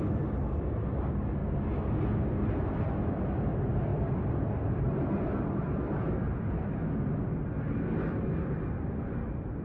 Arena-Sportpark, Am Staad, Düsseldorf, Deutschland - Düsseldorf, Esprita Arena, stadium
Inside the football stadium. The sounds of planes flying across the open football field and reverbing in the audience space and a crow chirping in the open building.
This recording is part of the intermedia sound art exhibition project - sonic states
soundmap nrw -topographic field recordings, social ambiences and art places
Düsseldorf, Germany, 18 December 2012